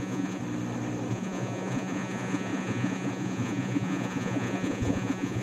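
Handheld butane torch flame hissing steadily with a low hum under it, heating a thick copper cable lug so that it melts into the notch cut in the lug.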